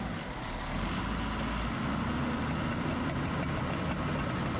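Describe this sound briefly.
Case military crawler bulldozer's diesel engine running steadily under load, with its steel tracks clattering as the dozer drives over gravel.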